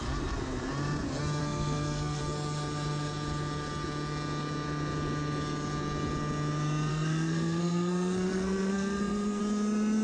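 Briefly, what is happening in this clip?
Small engine of a GoPed GoQuad racing quad, heard from on board under way.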